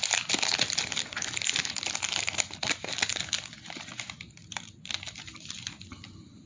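Cellophane wrapper of a trading-card cello pack crinkling and crackling as it is torn open and peeled off the cards, thinning out and fading over the last couple of seconds.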